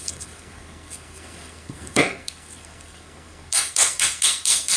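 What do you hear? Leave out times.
Pliers and a small metal pin working on the plastic end cap of an HP 19A imaging drum unit, as the pin that holds the drum is pushed back in.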